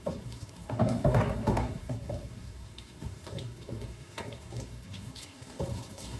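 Water running and splashing, loudest between a half and one and a half seconds in.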